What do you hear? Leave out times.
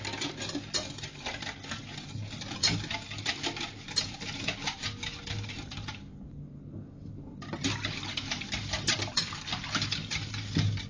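Wire whisk beating egg and sugar in a stainless steel bowl: rapid clicking and scraping strokes of the wires against the metal.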